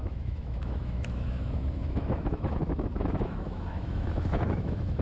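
Wind buffeting the microphone in the open cargo bed of a moving pickup truck, over the low rumble of the truck driving down a rough dirt road, with occasional knocks and rattles.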